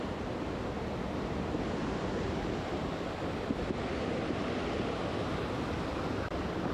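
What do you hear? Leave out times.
Swollen mountain stream rushing over rocks: a steady wash of white water, running high after heavy rain.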